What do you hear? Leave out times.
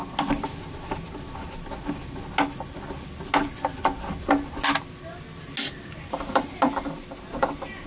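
Scattered sharp clicks and light knocks of handling around the plastic case of a Macintosh SE, irregularly spaced.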